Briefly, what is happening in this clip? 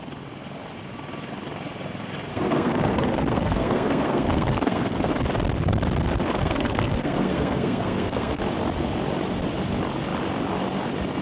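A CH-53E Super Stallion three-engine heavy-lift helicopter hovering low overhead, its rotor and turbine noise steady and dense.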